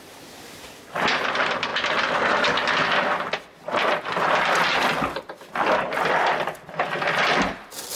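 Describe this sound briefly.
A plastic garbage bag rustling and crinkling in bursts as it is handled and lifted out of an automatic cat litter box's waste drawer, with plastic knocks and clicks from the drawer.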